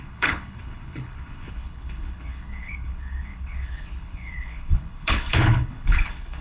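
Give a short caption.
Knocks and handling noises at an ironing board.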